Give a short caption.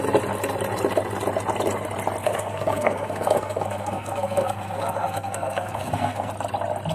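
Running water pouring into a bottle, the pitch rising steadily as the bottle fills.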